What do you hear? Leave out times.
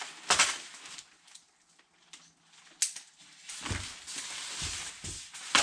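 Plastic packaging wrap crinkling and rustling as it is handled and pulled off a part, with many irregular sharp crackles.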